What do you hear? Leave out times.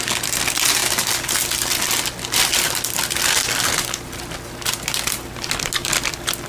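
Plastic instant-ramen packet crinkling and tearing as it is opened and the noodle blocks are pulled out.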